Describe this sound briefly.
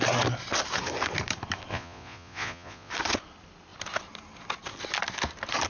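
Scattered light clicks and taps of close-up handling.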